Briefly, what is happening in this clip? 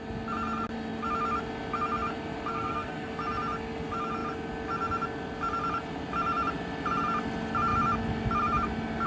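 McNeilus rear-loader garbage truck on a Mack Granite chassis running its engine at raised revs to power the hydraulics while the tailgate is up and the load is ejected.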